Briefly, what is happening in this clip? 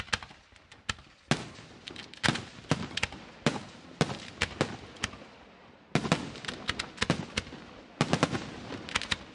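Aerial firework shells bursting in quick volleys of sharp bangs. The volleys come in several waves, with short lulls between them.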